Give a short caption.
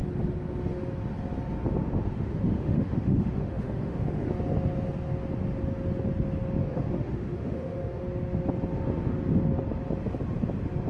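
Wind buffeting the microphone over the steady hum of the container ship NYK Fuji's machinery as it passes, with a few held tones that fade in and out.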